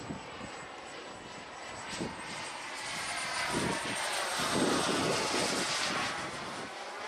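Model jet turbine engine of a Skymaster BAE T-45 Goshawk RC jet running in flight. It gets louder about halfway through as the jet makes a low pass.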